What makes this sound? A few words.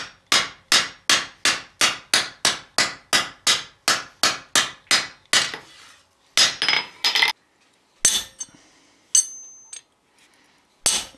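blacksmithing tools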